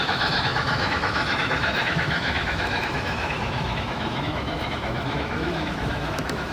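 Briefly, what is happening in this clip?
Märklin H0 model train, an SBB C5/6 steam locomotive hauling freight cars, running on the layout track with a metallic rattle of wheels on rails.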